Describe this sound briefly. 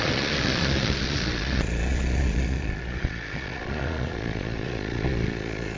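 Hero Xpulse 200's single-cylinder engine running while the motorcycle is ridden over a rough trail, with wind on the microphone and occasional knocks.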